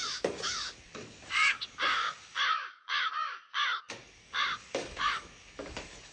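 Crows cawing over and over, about two or three harsh caws a second from several birds, as a spooky night-forest ambience.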